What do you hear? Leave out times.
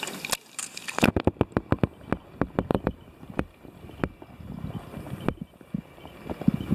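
Muffled sound picked up by a camera held underwater in a lake.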